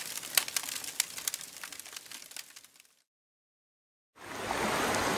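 Campfire crackling and popping, fading out over about three seconds. After a moment of silence, a river's steady rushing comes in about four seconds in.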